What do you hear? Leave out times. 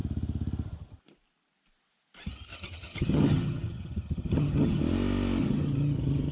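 Dirt bike engines running on a rough trail, with many short throttle blips rising and falling in pitch as the bikes are worked along at low speed.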